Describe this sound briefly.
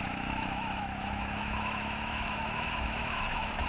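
BMW F800GS parallel-twin engine running as the motorcycle rides a dirt road, over a steady rushing noise.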